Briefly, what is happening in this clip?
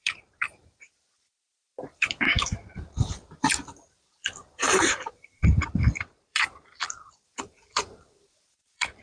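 Close-miked mouth sounds of a person eating fish and rice by hand: wet chewing, smacking and clicking in bursts, broken by short silent pauses.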